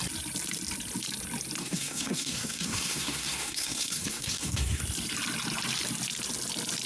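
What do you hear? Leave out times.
Water trickling and splashing steadily, with many small clicks and knocks throughout.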